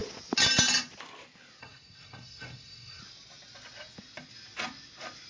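Metal clattering loudly for about half a second, starting about half a second in, then scattered light clinks and taps as a small metal bracket is handled and held against a wooden board.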